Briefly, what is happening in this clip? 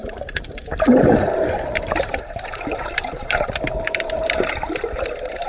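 Underwater sound through a GoPro's waterproof housing: muffled water movement and gurgling.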